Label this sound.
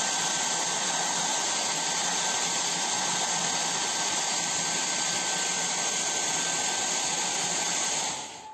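hair dryer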